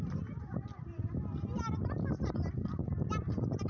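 A group of children chattering and calling out together, some voices high-pitched, over a steady low rumble.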